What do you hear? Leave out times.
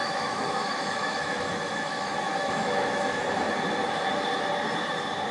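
Vancouver SkyTrain light-metro car with linear induction motors running at speed on elevated guideway, heard from inside the car: a steady rumble with several high whining tones held over it, and a couple of light knocks from the track.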